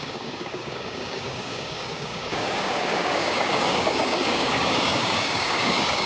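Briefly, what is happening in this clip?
A long freight train of container flatcars rolling past close by: a steady rush of steel wheels on the rails with a rhythmic clickety-clack as the wagons' wheels cross the rail joints.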